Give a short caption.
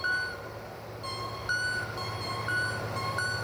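Two-tone horn of a GM-rebuilt CFR class 64 diesel locomotive played in a rapid run of short toots alternating between a lower and a higher note.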